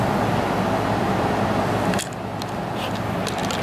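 Steady low hum and hiss that drops away about two seconds in, then a few sharp clicks and knocks of a handheld camera being handled.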